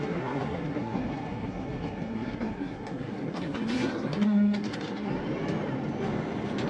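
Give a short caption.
A hay squeeze (bale-clamp machine) running, heard from inside its cab: a steady engine and hydraulic din with rattling and a few sharp clanks.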